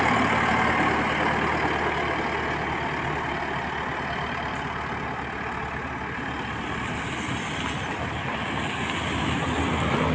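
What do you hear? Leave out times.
A motor grader's diesel engine running as the machine works gravel past the camera, with gravel grinding under the tyres and blade.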